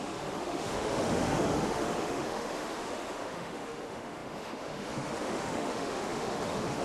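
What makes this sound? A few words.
waves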